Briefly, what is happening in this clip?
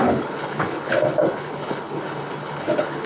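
Dishes being washed in a stainless steel kitchen sink: bowls clinking and knocking together.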